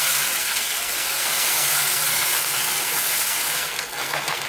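Expanded clay pebbles poured from a bag into a large ceramic pot: a steady rushing rattle of pebbles pouring onto pebbles, thinning to separate clicks near the end as the pour tails off.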